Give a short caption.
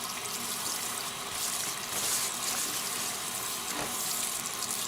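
Water running steadily from a handheld shower sprayer, spraying and splashing onto a wet dog's coat and into the bathtub as the dog is rinsed.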